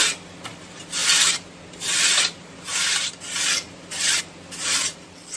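A peeled raw potato being grated by hand on a stainless steel box grater: a rhythmic scraping rasp, about seven strokes, roughly one every three-quarters of a second.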